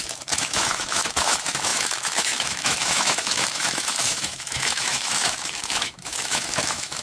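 Thin clear plastic bag crinkling as hands pull it open around a plastic model-kit sprue, a continuous crackle that stops near the end.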